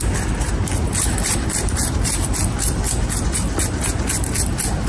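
A quick, even run of light, sharp clicks, about five a second.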